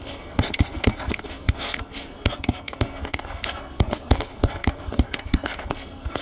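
Stylus tapping and clicking on a tablet screen during handwriting: a fast, irregular run of sharp ticks, several a second.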